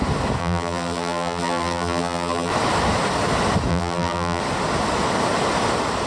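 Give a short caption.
Steady rushing of whitewater: Takakkaw Falls and fast glacial meltwater rivers tumbling over rocks, with wind on the microphone. The level shifts a few times as the shots change.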